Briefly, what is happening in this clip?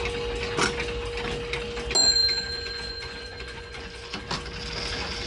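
Antique mantel clock being set by hand with its bezel open.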